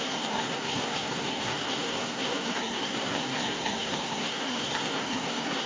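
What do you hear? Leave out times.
Electric mixer grinder running at full speed, grinding a coarse white mixture in its stainless-steel jar, with the pieces clinking against the metal.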